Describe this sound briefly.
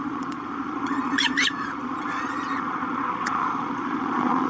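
Peregrine falcons calling in a nest box: a scatter of short, sharp, high calls, a few of them loud and two coming in quick pairs, with fainter wavering calls between. A steady hum runs underneath.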